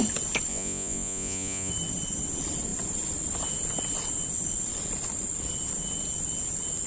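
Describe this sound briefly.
Steady, high-pitched insect chorus of forest insects.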